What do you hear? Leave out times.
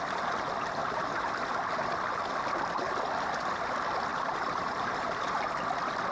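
Small creek running steadily, its water spilling down a short rocky chute into a shallow pool.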